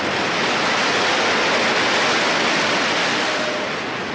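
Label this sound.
ocean surf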